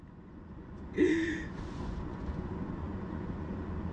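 Steady low hum inside a car's cabin, with one short breathy laugh or gasp from a man a little over a second in.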